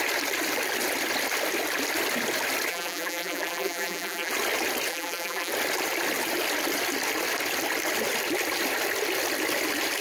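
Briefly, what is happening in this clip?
Shallow stream running over stones.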